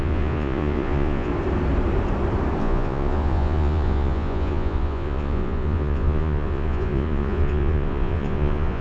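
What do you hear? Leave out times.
Wind buffeting a GoPro 10's microphone on a moving bicycle, mixed with road and traffic noise: a steady, dense rush heaviest in the low end.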